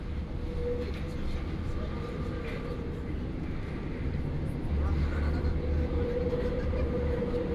Rue du Bac, Paris, France - (381) Metro ride from Rue du Bac station
Metro ride from Rue du Bac to Concorde station.
recorded with Soundman OKM + Sony D100
sound posted by Katarzyna Trzeciak
France métropolitaine, France, 27 September 2018